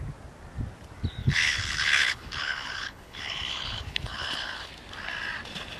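A crow cawing, a run of about six caws roughly a second apart, starting about one and a half seconds in.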